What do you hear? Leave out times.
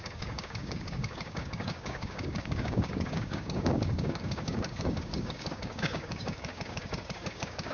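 A 1928 threshing machine working as oat straw is fed in: a fast, even mechanical clatter over a steady engine-like drone.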